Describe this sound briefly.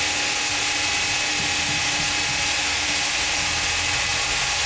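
Belt sanding and buffing machine running unloaded.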